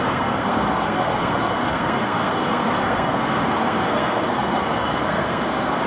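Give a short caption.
Steady distant town and traffic noise heard from high above a city, an even hum with no single vehicle standing out.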